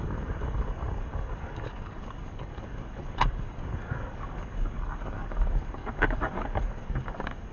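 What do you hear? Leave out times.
Scattered clicks, knocks and rustles of handling inside a small aircraft's cabin, over a steady low rumble; the engine is not running.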